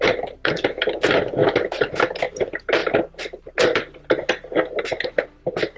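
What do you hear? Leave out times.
Sentro circular knitting machine being hand-cranked, its plastic needles clicking and clacking in quick, uneven succession as the carriage knits a row of cotton yarn.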